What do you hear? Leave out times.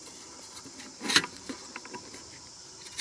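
Insects chirring steadily in the background, with scattered sharp clicks, knocks and rustles as hands work bamboo sticks, string, a plastic bottle and a handsaw blade.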